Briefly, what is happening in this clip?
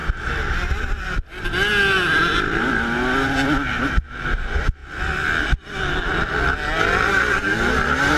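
2008 Yamaha YZ125's 125 cc single-cylinder two-stroke engine racing, its pitch rising and falling again and again as the throttle opens and closes. The sound drops out briefly several times.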